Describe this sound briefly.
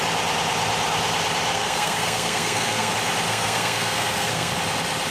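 Ferry boat's engine running steadily under way, a constant low hum over an even rush of noise from the churning water.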